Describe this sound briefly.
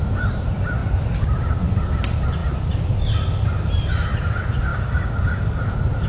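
Woodland sound: crows cawing, with other short bird calls, over a steady pulsing drone and a low rumble.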